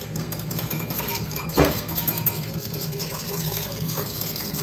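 A utensil stirring a thin dressing in a small glass bowl: soft, liquid stirring with faint light clinks against the glass, and one short knock about two seconds in. A steady low hum runs underneath.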